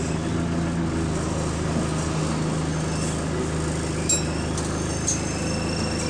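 Bus engine running with a steady low drone, heard from inside the passenger saloon. Two short sharp clinks come about a second apart near the middle.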